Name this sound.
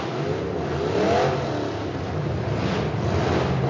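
car engine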